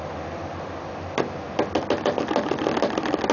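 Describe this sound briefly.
Fingers tapping rapidly on the surface of a non-Newtonian fluid in a plastic tub.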